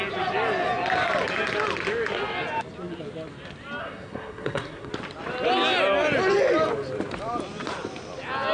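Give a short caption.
Indistinct voices of baseball players and spectators shouting and calling out.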